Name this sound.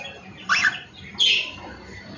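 cockatiel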